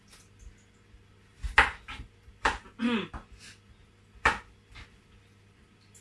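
Kitchen knife cutting through firm plantain onto a wooden chopping board: three separate sharp knocks, irregularly spaced, in an otherwise quiet room.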